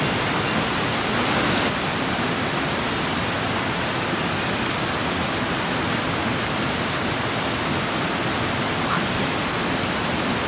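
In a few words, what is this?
outdoor ambience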